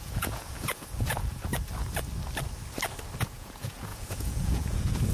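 Footsteps crunching on dry, dusty ground, an even walking rhythm of a little over two steps a second that fades out about three seconds in, over a low steady rumble.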